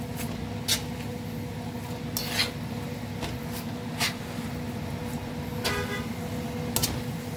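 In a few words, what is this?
spatula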